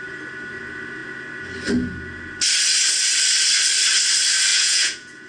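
Compressed-air blow gun hissing in a long steady blast, cut off for a moment about four and a half seconds in and then blowing again. A single low knock comes shortly before the air starts.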